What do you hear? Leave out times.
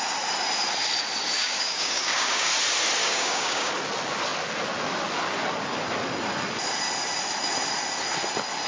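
F/A-18F Super Hornet jet engines running on a carrier flight deck.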